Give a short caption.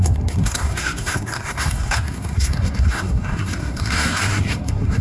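Hands working through the dry, dehydrated roots of a desert rose (adenium) and pressing polystyrene foam pieces between them.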